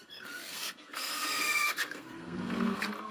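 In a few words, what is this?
cordless drill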